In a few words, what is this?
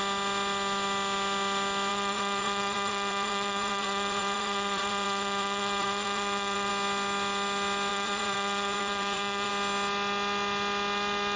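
electric motor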